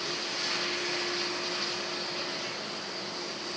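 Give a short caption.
Airbus A330-300's General Electric CF6-80E1 turbofan engines running at taxi power: a steady jet hiss and whine with two steady humming tones underneath.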